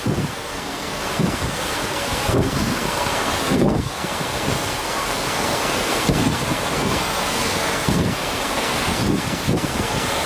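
Wind buffeting the microphone in soft gusts every second or two, over a steady rush of wind and sea.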